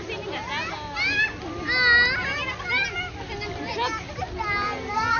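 Young children chattering and calling out in high voices while playing in the water.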